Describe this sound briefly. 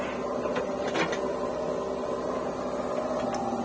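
JCB 3DX backhoe loader's diesel engine running steadily under hydraulic load as the backhoe digs and dumps soil, with irregular clanks and knocks from the bucket and arm.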